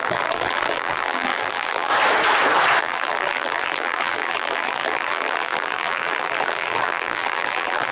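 A congregation of a few dozen people applauding steadily.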